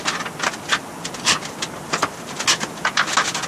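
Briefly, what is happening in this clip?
Irregular metallic clinks and knocks of a steel hot rod frame, its parts and hand tools being handled and fitted onto the axles.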